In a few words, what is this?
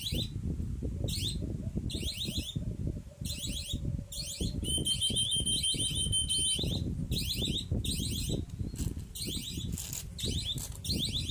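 chirping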